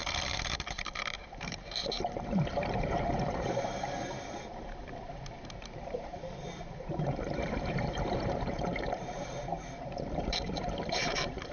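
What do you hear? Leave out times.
Scuba regulator breathing underwater: swells of breath hiss alternating with exhaled bubbles.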